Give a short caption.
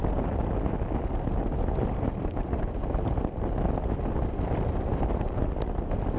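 Steady rush of wind on the microphone of a camera mounted on a moving motorcycle at road speed, with the bike's running noise buried in it.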